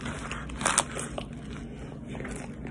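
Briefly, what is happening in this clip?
A person biting into and chewing a crispy breaded chicken sandwich close to the microphone.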